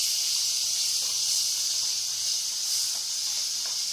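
Steady hiss of tomatoes cooking in a pot on a portable stove, with a few faint light ticks.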